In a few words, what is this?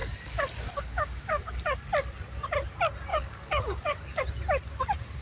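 francolin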